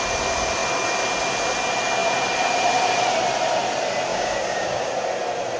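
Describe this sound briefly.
Onyx Professional infrared hair dryer running: a steady rush of blown air with a thin motor whine.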